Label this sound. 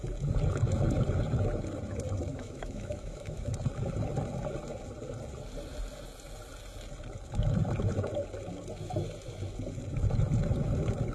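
scuba bubbles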